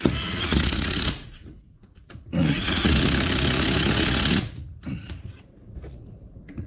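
Power impact wrench running bolts in, in two bursts of about one and two seconds, with light clinks of parts and tool between them.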